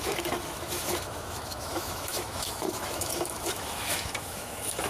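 Scattered light clicks and small metallic rattles of a T-bolt hose clamp and a rubber intercooler hose being handled and fitted, over a steady low background hum.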